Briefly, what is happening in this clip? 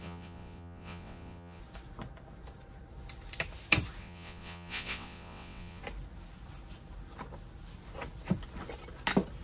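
Scattered light clicks, knocks and rustling as gloved hands work around an electric scooter's battery pack and wiring in its open deck.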